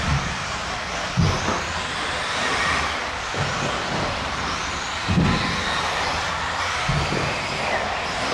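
Several 1/10-scale 4WD electric RC buggies racing together, their motors and drivetrains whining as they speed up and slow down around the track. There are occasional thumps as the cars hit the track, the loudest about one and five seconds in.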